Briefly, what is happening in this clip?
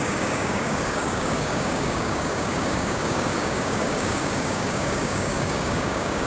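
Floodwater rushing.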